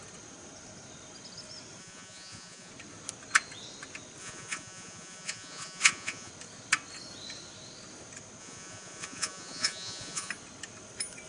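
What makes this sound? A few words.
forest ambience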